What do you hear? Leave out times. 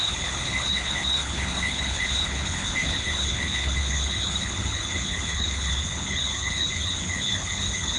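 Night chorus of crickets and other calling insects: a dense, steady chirring at several high pitches at once, over a low rumble.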